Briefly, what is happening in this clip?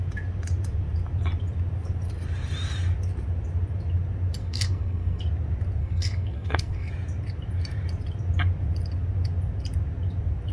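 Small metal and plastic Beyblade parts being handled and fitted together by hand: a few scattered light clicks, over a steady low hum.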